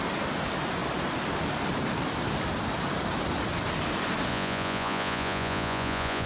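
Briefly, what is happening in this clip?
Gulf of Mexico surf washing onto a sandy beach.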